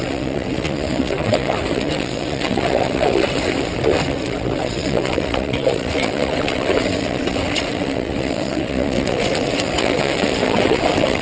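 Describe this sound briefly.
Small waves washing and sloshing against jetty rocks, an irregular splashing that goes on without a break.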